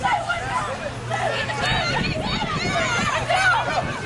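Several voices shouting and calling over one another at once, with a low steady hum underneath from about a second in until near the end.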